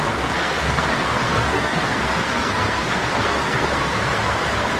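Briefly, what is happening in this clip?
Shallow mountain stream flowing over rocks and stones: a steady, even rush of running water.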